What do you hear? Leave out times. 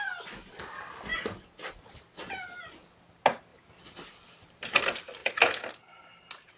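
Three-and-a-half-week-old kittens mewing over and over in short, high calls that rise and fall in pitch, the later calls higher and louder, with brief rustles on the bedding in between.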